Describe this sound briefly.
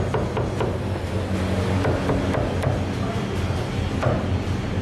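Meat cleaver chopping cooked goat meat on a thick round wooden chopping block, in quick runs of sharp chops with short pauses between them. A steady low hum runs underneath.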